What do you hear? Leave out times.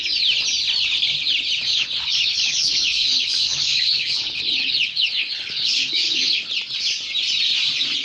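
A pen full of 19-day-old kampung super (Joper) chicks peeping nonstop, many high-pitched calls overlapping.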